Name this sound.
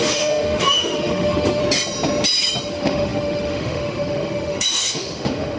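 train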